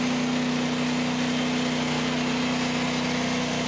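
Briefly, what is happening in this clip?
Wood-Mizer LX55 portable band sawmill running steadily as its band blade saws through a tulip poplar log.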